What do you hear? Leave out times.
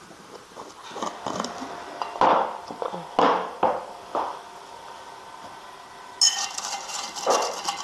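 Glass jars of crackers being handled: a run of knocks and clinks of glass, with a plastic screw lid being taken off.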